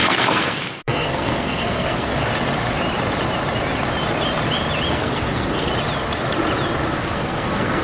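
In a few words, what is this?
rain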